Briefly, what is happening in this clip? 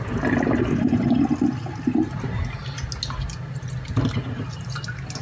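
Tap water running into a glass bowl in a stainless-steel sink while a chayote is rubbed and rinsed by hand, with sharp splashes and knocks now and then.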